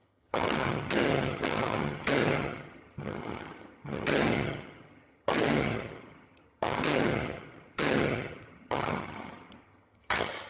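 About ten pistol shots fired in uneven groups during an IPSC shooting stage. Each shot is sharp, with a long echoing tail. Two of the shots are fainter, and the last comes about nine seconds in.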